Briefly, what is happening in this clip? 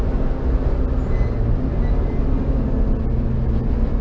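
A BMW race car's engine under load, its pitch climbing slowly as the car accelerates.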